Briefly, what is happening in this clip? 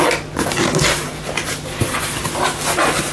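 Packaging being crinkled and handled as a mystery box is opened: scattered rustles and clicks.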